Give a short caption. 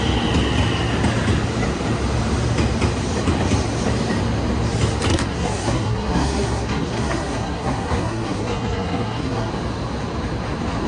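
JR West 227 series electric train pulling out, its motors giving a whine that rises in pitch as it gathers speed, over steady wheel-on-rail noise.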